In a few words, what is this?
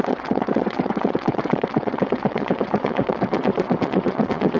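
footsteps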